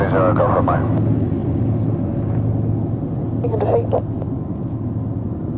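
Steady low drone of aircraft engines running, with short bursts of a voice over it at the start and again about three and a half seconds in.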